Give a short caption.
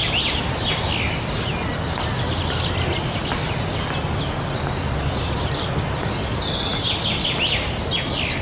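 Garden ambience.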